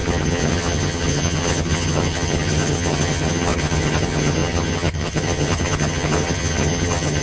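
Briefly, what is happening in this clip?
Helicopter engine and rotor noise heard from aboard the aircraft: a loud, steady drone with a constant whine over a low rumble.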